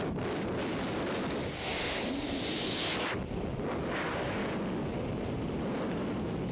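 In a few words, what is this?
wind noise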